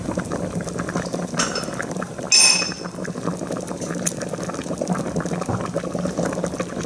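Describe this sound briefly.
Creamy chicken-and-milk broth boiling in a large pot, a steady bubbling.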